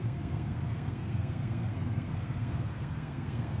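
A steady low rumble of room background noise, with no distinct knocks or impacts.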